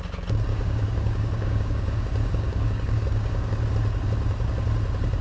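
Motorcycle engines idling at a standstill. About half a second in, the engine note steps up louder and steadier and holds.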